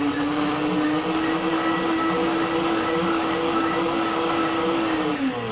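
High-speed countertop blender running steadily, blending a thick cashew cheese sauce with thickener just added. Its motor pitch steps up slightly at the start as the speed is raised. About five seconds in it is switched off, and the motor falls in pitch as it winds down to a stop.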